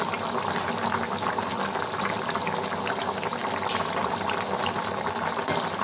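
Chicken curry gravy with potatoes simmering in a kadai, with a steady fine bubbling crackle. A metal spoon clicks lightly against the pan a few times: at the start, about three and a half seconds in and again near the end.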